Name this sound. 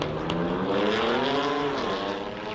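car engine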